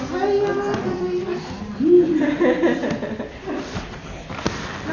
社會住宅D區居民聚會 - 親子聚會